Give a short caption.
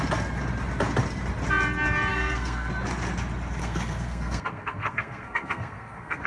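A 457 mm gauge miniature steam train running along its track, its wheels clicking over the rail joints.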